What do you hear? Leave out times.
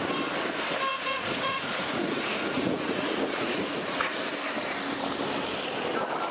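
Racing buses running past on a tarmac track, a steady mix of engine noise and rolling tyres.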